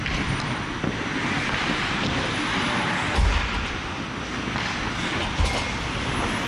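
Steady scraping rush of ice skates on a rink surface, heard close up from a body-worn camera, with three dull low thumps about halfway through and near the end.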